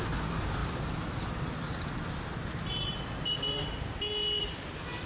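Road traffic heard from a moving two-wheeler: engine running, a few short horn honks between about three and five seconds in, and a faint high beep repeating roughly every three-quarters of a second.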